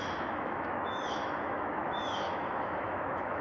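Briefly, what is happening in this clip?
Steady rushing noise.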